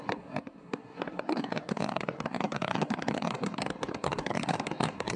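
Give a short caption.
Aerial fireworks display.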